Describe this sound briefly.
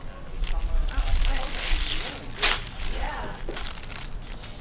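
Plastic zip-top bag of ice and rock salt, with a small bag of milk mix inside, being shaken and handled through a towel to freeze it into ice cream.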